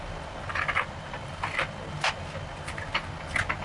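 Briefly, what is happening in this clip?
Kitchen knife tapping on a cutting board while slicing and dicing strawberries.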